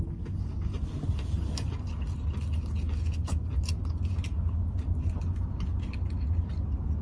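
Someone chewing food and handling a paper food wrapper or sauce packet, giving many small scattered clicks and crackles. A steady low rumble runs underneath.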